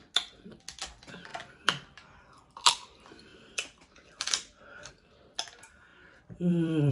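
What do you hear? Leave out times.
Close-up eating of Dungeness crab: irregular sharp cracks and wet smacking as shells are broken and the meat is sucked out.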